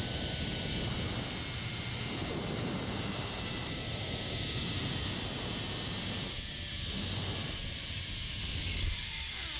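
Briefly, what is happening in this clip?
Rider descending a long, fast zip line: steady rushing wind on the microphone, with a thin whine from the trolley's pulleys on the steel cable that slowly drops in pitch as the ride goes on.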